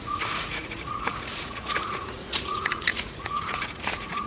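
A short animal call repeated about every two-thirds of a second, with scattered sharp clicks between the calls.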